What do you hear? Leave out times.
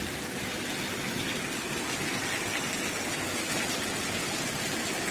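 Steady rain, an even hiss of falling water.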